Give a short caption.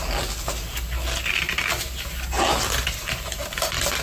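Pages of a large hardback art book being turned by hand one after another: paper swishing and rustling, with an occasional sharp tap as a page is caught or lands.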